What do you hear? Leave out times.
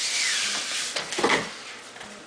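A rolled speed-stacking mat being pulled off its cardboard tube and unrolled.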